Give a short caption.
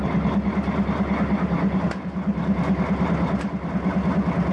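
GE Dash 8-32B locomotive's twelve-cylinder 7FDL diesel engine running at idle, freshly started with fresh fuel after months in storage.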